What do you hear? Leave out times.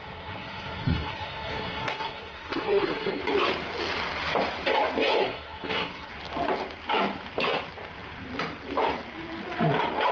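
Steel spoon stirring and tossing noodles in a frying pan, scraping and knocking against the pan.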